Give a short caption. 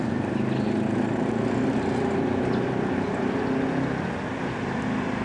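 Road traffic at a signalled crossing.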